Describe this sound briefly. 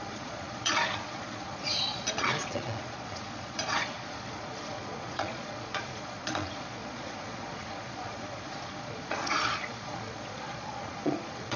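Small moong dal pakoras deep-frying in hot oil in a metal karahi, a steady sizzle, being cooked until golden.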